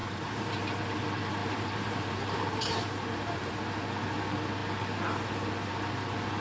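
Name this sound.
dishes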